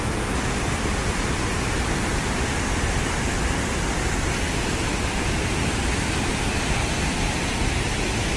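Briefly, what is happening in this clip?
Steady rush of a small waterfall: water from a dam in monsoon flood spilling over its far end and falling.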